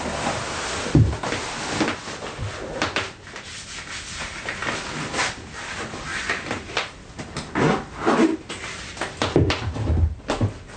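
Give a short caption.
Leather over-the-knee platform boots being pulled up bare legs: long stretches of leather rubbing against skin, with several knocks as the chunky boots are handled and set down on the wooden floor.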